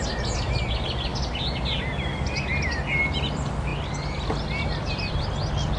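Several small birds singing at once, a busy run of quick high chirps and trills that overlap throughout, over a low, uneven rumble.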